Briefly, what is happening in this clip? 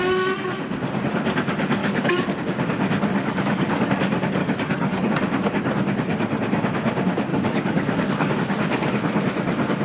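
Ivatt 2-6-2T steam tank locomotive working a train uphill, its exhaust and running gear heard close up and steady throughout.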